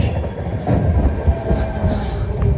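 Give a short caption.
Double-deck electric suburban train running past close by: a dense rumble of wheels on rail with scattered sharp clicks, and a thin steady high-pitched tone over it.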